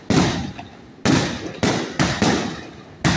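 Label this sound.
firework cake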